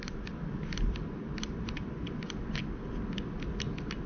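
Handling noise from a Glock 43 pistol: a scatter of small, irregular light clicks as the pistol is held and its trigger fingered.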